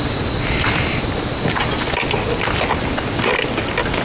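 Irregular rustles and light clicks of people walking through forest undergrowth in armour and gear, with two louder knocks about two and three and a half seconds in, over a faint steady outdoor hiss.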